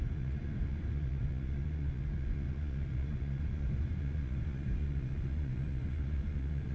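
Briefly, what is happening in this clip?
Airliner cabin noise during the descent to landing: a loud, steady low rumble of jet engines and airflow, with a faint steady whine above it.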